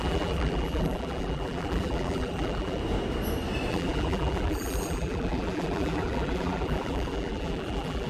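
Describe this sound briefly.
An R160-series New York City subway train pulls into the station and slows, its wheels squealing against the rails over a steady rumble.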